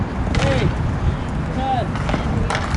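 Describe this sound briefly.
Roller hockey play: inline skate wheels rolling on the rink surface, with frequent sharp clacks of sticks and puck.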